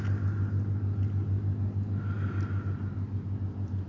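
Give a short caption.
A steady low hum runs throughout.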